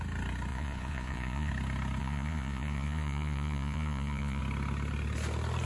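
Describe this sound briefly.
Off-road 4x4's engine running.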